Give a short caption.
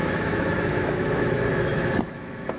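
Pickup truck engine idling steadily.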